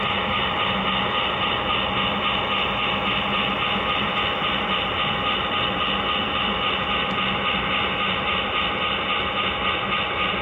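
Model railway train running along the layout track: a steady mechanical running sound with a regular clatter about three times a second.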